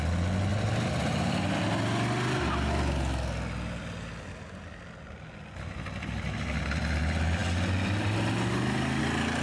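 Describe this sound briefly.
1969 Chevrolet Corvette's 350 small-block V8 accelerating hard several times over, its pitch climbing through each gear and falling back at the shifts.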